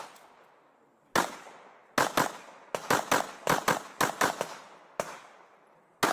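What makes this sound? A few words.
handgun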